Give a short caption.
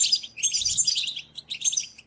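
A group of European goldfinches chattering together.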